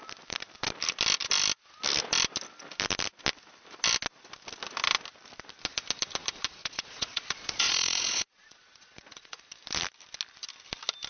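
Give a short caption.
Thin sheet-metal Z flashing being worked into place behind wooden siding: irregular clicks, knocks and short rattling, scraping bursts of metal against wood.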